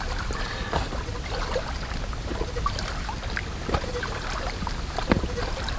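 Steady wind rumble on the microphone at a lake's rocky edge, with faint lapping water and scattered light clicks and knocks of footsteps on the shore rocks.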